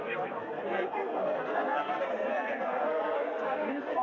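A dense crowd of many people talking over one another at once, an indistinct, steady babble of voices with no single speaker clear.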